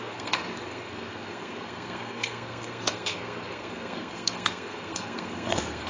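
A serving spoon clinking and scraping against a ceramic bowl as chicken curry with potatoes is ladled in: several light, separate clinks spread through, over a steady low hum.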